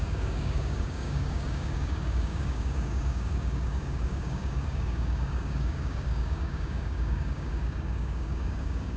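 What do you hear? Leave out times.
Heavy-haul diesel truck towing a multi-axle low trailer passes at walking pace, its engine running with a steady low drone.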